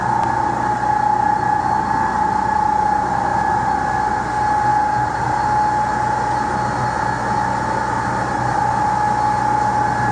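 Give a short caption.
A 2008 Mepaco dual ribbon blender running with its trough empty. The electric drive motor and gearbox give a steady whine, one strong tone with a fainter higher one over a low hum.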